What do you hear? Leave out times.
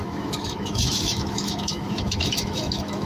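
Cabin noise of a Boeing 737 MAX 9 taxiing after landing.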